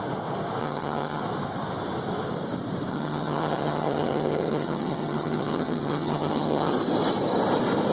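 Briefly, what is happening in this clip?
Jet engines of an Insel Air McDonnell Douglas MD-80 at high power as the airliner rolls past along the runway.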